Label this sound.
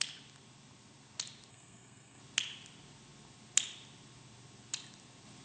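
water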